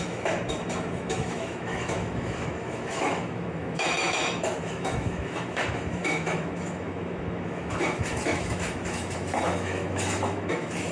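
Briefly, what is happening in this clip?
Metal utensil clinking and scraping against a small stainless-steel pot while stirring on an induction cooktop: irregular light clinks throughout.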